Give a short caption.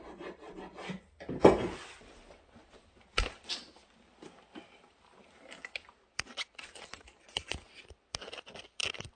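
Wooden boards being handled: on and off rubbing, sliding and scraping of wood on wood, with a few sharper knocks.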